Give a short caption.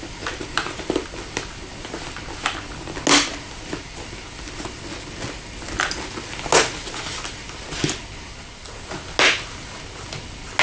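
Hands working inside a Shoei NXR motorcycle helmet to fit an intercom microphone: faint rustling of the padding with scattered small ticks and four sharp clicks.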